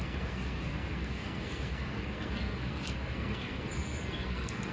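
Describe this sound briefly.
Outdoor ambience: a steady low rumble and hiss.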